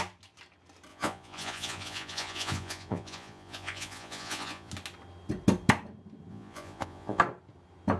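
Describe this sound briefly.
Handling and cutting a kabocha (sweet pumpkin): a clear plastic clamshell pack and plastic bag crackle and crinkle, with irregular clicks and sharp knocks of a kitchen knife against a wooden cutting board.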